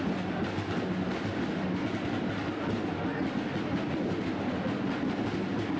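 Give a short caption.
Snare drums of a marching drum section playing a rapid, continuous beat.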